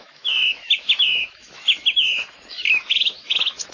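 Songbirds chirping. A held, whistled high note breaks off right at the start, followed by short phrases of quick high chirps and trills about every half second to a second.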